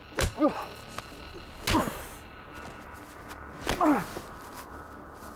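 Three punches landing about two seconds apart, each followed by a pained grunt that falls in pitch.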